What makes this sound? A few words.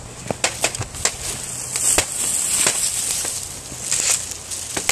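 smashing electronics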